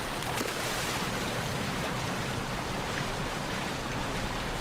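Water rushing and splashing steadily around an electrofishing boat's electrode booms as the boat moves, over a low steady engine hum. A sharp click sounds about half a second in, and the sound cuts off abruptly near the end.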